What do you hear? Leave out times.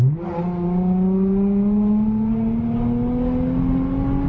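2019 Chrysler 300's engine heard from inside the cabin under hard acceleration, with stock throttle response (pedal box off). The revs jump up quickly as the throttle opens.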